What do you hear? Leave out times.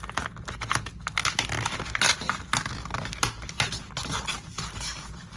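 Fingers and fingernails scratching and prying at the perforated cardboard door of a chocolate advent calendar, tearing it open.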